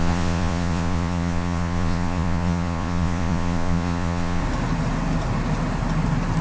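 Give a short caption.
Blizzard wind rumbling steadily.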